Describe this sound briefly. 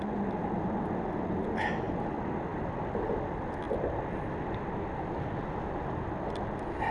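Steady low rumble of road traffic on the bridge overhead, with a few faint clicks scattered through it.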